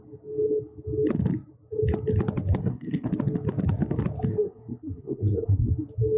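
Ride noise inside a moving train: a steady motor hum over a low running rumble, with a burst of rapid clattering from about a second and a half to about four and a half seconds in.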